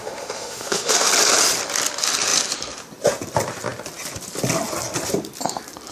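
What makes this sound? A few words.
packing paper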